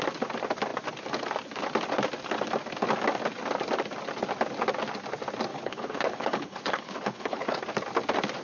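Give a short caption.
Rain falling on a car's roof and windscreen, heard from inside the car: a dense, steady stream of drop hits with louder single drops scattered through it.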